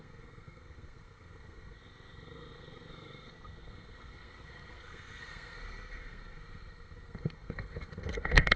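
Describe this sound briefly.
Motorcycle engine and road noise picked up by a camera mounted on the bike's handlebars while riding in traffic.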